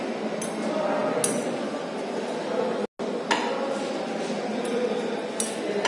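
Light glass clinks, about five short ones spread out, as a glass conical flask is swirled under a burette during an EDTA titration, over a steady low background hum.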